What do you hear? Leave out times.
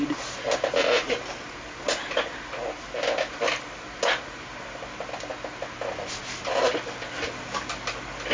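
Hard plastic model-kit parts being handled and pegged together, with scattered sharp clicks and light rattling.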